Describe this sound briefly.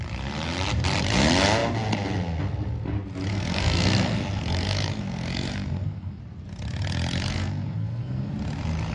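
Demolition derby car engines revving hard and dropping back in repeated surges, with clattering from the cars.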